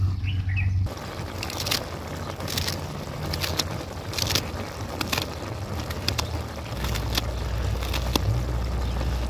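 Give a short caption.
Wooden spoon stirring cauliflower curry in a steel kadai over a wood fire, with frequent light knocks and scrapes against the pan and a soft sizzle.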